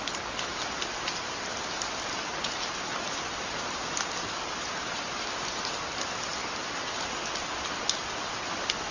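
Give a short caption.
Steady rain with many small drop ticks over an even hiss.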